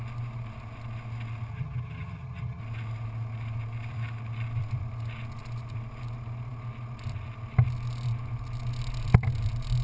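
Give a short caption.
Vehicle engine running steadily while driving on a sandy track.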